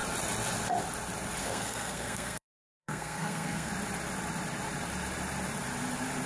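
Steady frying hiss of onion, garlic, ginger and tomato cooking in oil in a clay pot. A single sharp knock about half a second in comes from the wooden spatula striking the pot. The sound cuts out briefly in the middle.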